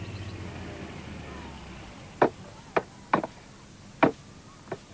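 A low rumble fading out over the first two seconds, then five sharp knocks at uneven spacing.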